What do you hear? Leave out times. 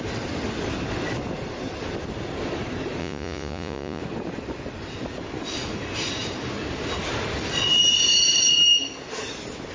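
Double-stack intermodal container cars rolling past close by on a curve, a steady rumble of wheels on rail.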